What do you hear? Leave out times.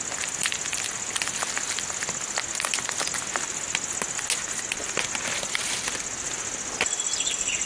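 Wood fire crackling: scattered, irregular sharp pops and snaps over a quiet background.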